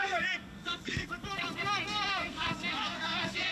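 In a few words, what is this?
football players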